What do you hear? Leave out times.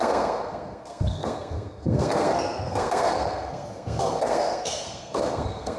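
Squash rally.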